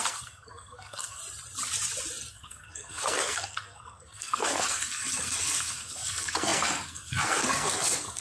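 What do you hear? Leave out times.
Shallow creek water running over rocks, broken by irregular splashing and sloshing as feet wade through the water.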